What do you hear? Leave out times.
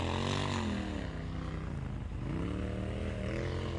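Turbocharged Polaris RZR side-by-side engine, heard from the cockpit, revving up and down as it drives across a dirt hillside.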